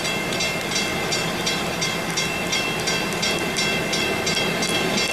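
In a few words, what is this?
level crossing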